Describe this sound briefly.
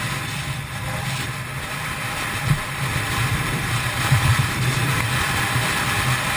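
Kawasaki ZX-10R's inline-four engine running steadily at highway cruising speed, mixed with wind and road noise on the rider's camera.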